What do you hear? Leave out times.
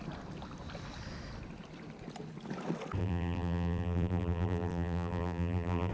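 Wind and handling noise on the microphone.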